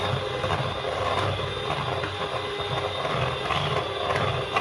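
Electric hand mixer running steadily, its beaters whisking cake batter in a stainless steel bowl.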